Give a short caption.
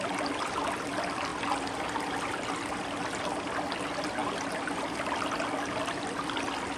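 Shallow stream flowing and trickling over flat stones in a steady babble.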